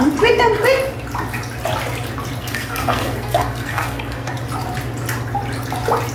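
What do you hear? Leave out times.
Water sloshing and splashing in a sink basin as a small dog is washed by hand, over a steady low hum.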